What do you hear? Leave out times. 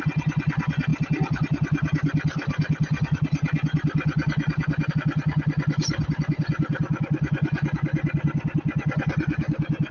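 Outrigger fishing boat's engine running steadily under way, with a fast even pulse.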